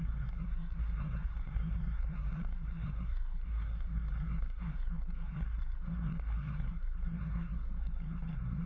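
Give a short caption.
Jeep engine running at a steady low pace while driving through snow, a constant low drone with no revving.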